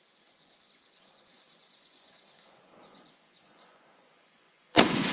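A faint, high, pulsing trill, then near the end a sudden loud gunshot that dies away over about a second.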